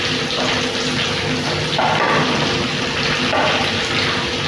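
Masala-coated fish pieces sizzling steadily in oil on a plain iron roti tawa, with a few light knocks as plastic cups are set on a plate.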